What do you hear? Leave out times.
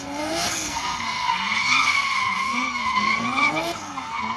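Turbocharged Lexus IS300's 2JZ inline-six revving up and down over and over while the rear tires squeal steadily in a drift.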